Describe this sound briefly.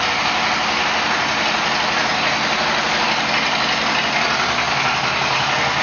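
Harley-Davidson Softail Deluxe V-twin idling through Python aftermarket pipes, just after starting.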